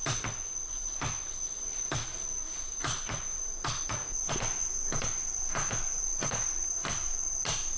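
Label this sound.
wood chopping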